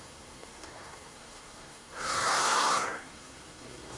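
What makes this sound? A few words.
breathing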